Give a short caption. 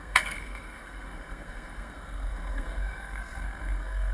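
Water splashing and rushing along the hull of a Soling 1 meter radio-controlled model sailboat, with a low wind rumble on the deck-mounted camera.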